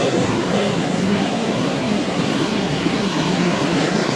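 Steady rushing background noise outdoors, with no distinct events in it.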